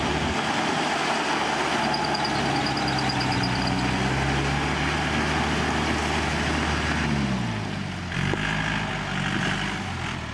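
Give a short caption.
Yanmar YM 348A tractor's diesel engine running steadily under load as it drives a rotovator through a flooded paddy field.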